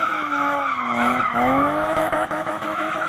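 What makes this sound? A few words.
car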